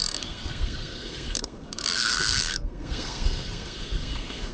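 Spinning fishing reel whirring in two bursts, a short one at the start and a longer one of about a second in the middle, as a hooked fish pulls against the bent rod.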